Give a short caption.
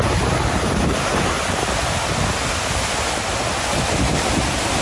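Surf breaking and washing up on the shore, with wind buffeting the microphone.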